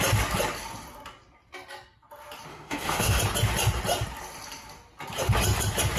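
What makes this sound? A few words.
small engine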